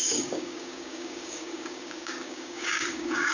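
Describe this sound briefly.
Plastic toy trains handled and scraped over a paper sheet.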